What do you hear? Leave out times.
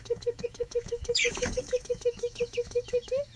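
Young chickens (pullets) in a coop.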